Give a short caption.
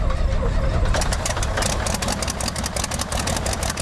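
The piston engine of a vintage light airplane running at low speed.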